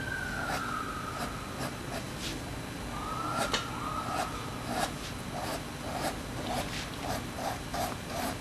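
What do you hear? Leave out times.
Fine-point Faber-Castell artist pen scratching on sketchbook paper in quick, short strokes as strands of hair are drawn.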